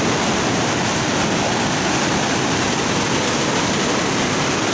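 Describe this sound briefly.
Floodwater spilling over a concrete weir and churning in the pool below, a steady rush of water.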